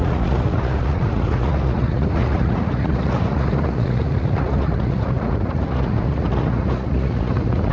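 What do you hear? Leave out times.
Steady, loud wind buffeting the microphone of a camera on a moving bicycle, a low rumble that continues with no breaks.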